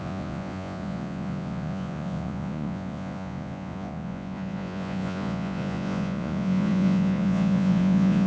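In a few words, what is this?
boat engine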